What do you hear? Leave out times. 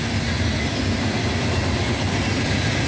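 Coal train rolling past, a steady, continuous rumble of steel wheels on the rails.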